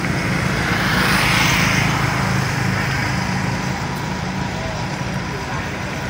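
A steady low engine drone, with a rushing sound swelling about one and a half seconds in, slowly fading towards the end.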